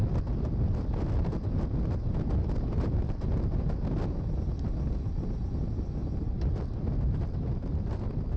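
Loud, steady wind buffeting on the microphone of a rear-facing Fly6 camera-light mounted on a road bike moving at speed.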